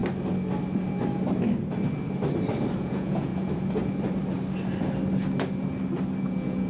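Interior noise of a moving electric suburban train carriage: a steady hum from the running gear, a thin high whine, and scattered clicks and rattles of the wheels over the track.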